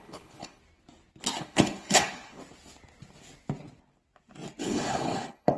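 Kitchen knife blade slitting packing tape on a cardboard box: irregular scraping and slicing strokes, the loudest a few sharp ones about one to two seconds in, with a single knock near the end.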